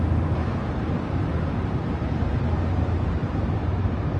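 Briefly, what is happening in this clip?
Steady outdoor background noise: an even hiss over a constant low rumble, with no distinct events standing out.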